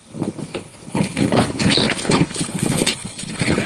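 Goats moving right by the microphone: a run of irregular knocks, clicks and scuffs starting a moment in, loudest about two seconds in.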